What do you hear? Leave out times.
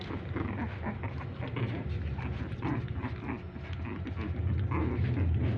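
Puppies whimpering and yipping in many short, high squeaks while they tussle, over a steady low hum.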